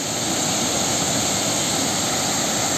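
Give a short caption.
Water released through Mettur dam's open spillway gates, rushing and crashing down a rocky channel: a steady, loud rush of water.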